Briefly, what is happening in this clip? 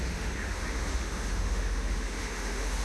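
Wind rumbling on the microphone over the low hum of a ferry's engine and lapping water.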